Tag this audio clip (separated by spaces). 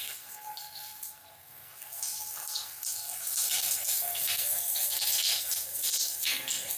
having bathroom